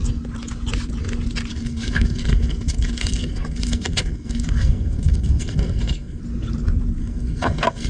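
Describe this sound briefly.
Small scattered clicks and scrapes of fingers picking grilled fish off a tray, with chewing, over a low uneven rumble and a faint steady hum.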